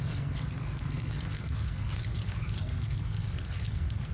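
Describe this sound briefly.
Scattered light crackles of plastic snack wrappers handled by feeding macaques, over a steady low rumble.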